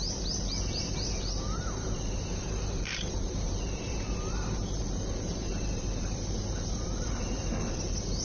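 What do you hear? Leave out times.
A steady high insect drone with small birds calling over it.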